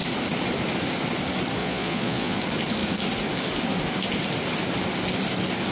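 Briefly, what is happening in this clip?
Steady rain falling: a constant even hiss, with frequent sharp ticks of individual drops striking close by.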